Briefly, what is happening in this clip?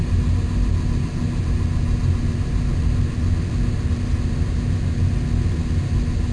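Steady low machine hum and rumble with a few constant tones above it, unchanging.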